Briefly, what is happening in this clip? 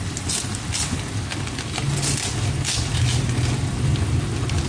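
Kitchen scissors snipping through crisp cabbage leaves: irregular crunchy cuts, often two or three in quick succession, as pieces drop into the pan.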